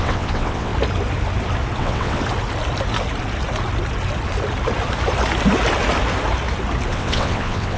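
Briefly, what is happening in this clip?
Shallow water lapping and trickling over rocks.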